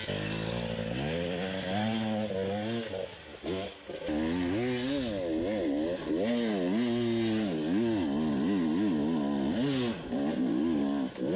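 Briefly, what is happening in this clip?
Enduro motorcycle engine revving, its pitch rising and falling over and over as the throttle is worked on a steep off-road slope.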